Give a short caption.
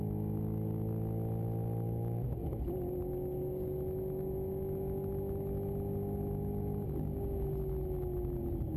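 C6 Corvette Z06's 7.0-litre LS7 V8 heard from inside the cabin: a few short blips of the throttle at idle.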